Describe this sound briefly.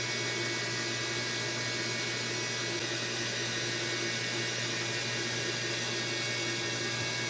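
Steady, loud drone and hum of electric motor pumps running in a pump house, with several steady tones over a strong low hum.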